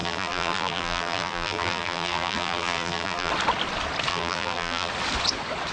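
Small stream water splashing and trickling, with many small irregular splashes and clicks at a steady level.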